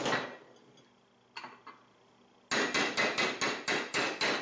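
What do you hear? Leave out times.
A hammer strikes a steel flat punch to drive a pin back into a Polaris RZR XP 1000 secondary clutch. There are a couple of single sharp metal blows.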